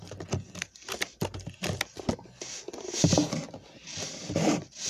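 Close handling noises as a makeshift gift package is packed and sealed with tape: a run of small taps and knocks, then bursts of rustling and tearing from about halfway through.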